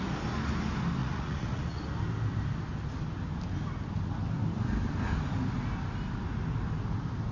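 Road traffic on a busy city street: a steady rumble and hiss of passing vehicles.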